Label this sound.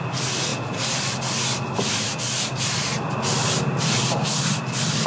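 rag rubbing wood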